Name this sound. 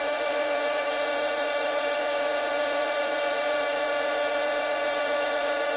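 machine hum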